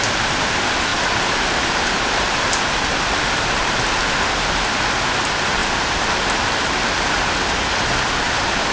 while windows are open, Maribor, Slovenia - night rain
August 2014